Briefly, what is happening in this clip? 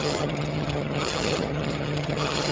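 A runner breathing hard and rhythmically.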